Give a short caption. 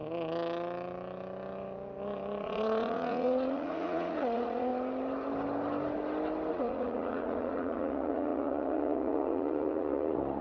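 Nissan GT-R R35's twin-turbo V6 accelerating hard. The revs climb steeply on one pull-away.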